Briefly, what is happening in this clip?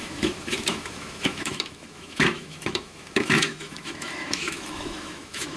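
Plastic keyboard-membrane ribbon cables being pushed into the connectors of a Sinclair ZX Spectrum +2 motherboard by hand: light rustling and small clicks.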